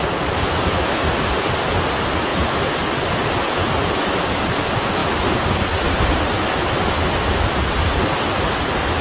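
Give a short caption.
Glacier-fed river flowing: a steady, unbroken rush of water.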